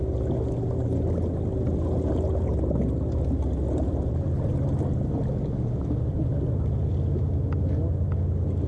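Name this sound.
boat noise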